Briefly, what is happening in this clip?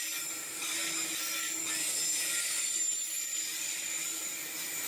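Loaded bauxite hopper wagons rolling past, their steel wheels squealing on the rails in steady high-pitched tones over the running rumble.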